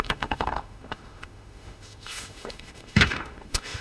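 Handling of a plastic sports water bottle: a quick run of small clicks from its flip-top cap in the first second, then a soft rustle and a sharper knock about three seconds in, with a last click shortly after.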